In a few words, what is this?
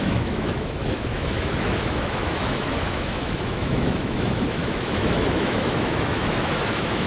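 ocean waves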